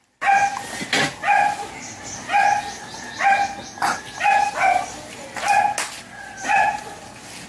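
After a brief silence, an animal gives about nine short, clear, pitched cries, roughly one a second, with a few sharp clicks in between.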